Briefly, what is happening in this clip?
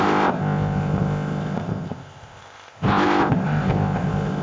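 Mercedes R231 SL63 AMG's twin-turbo V8 through a MEC Design aftermarket exhaust, stationary.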